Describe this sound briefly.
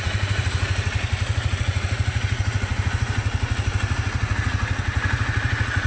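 2021 KYMCO MXU 450i LE Prime ATV's single-cylinder engine idling steadily.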